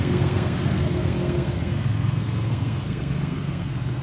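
Steady low rumble under an even hiss of outdoor background noise, with a few faint ticks.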